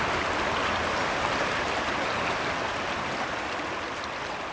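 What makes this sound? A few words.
river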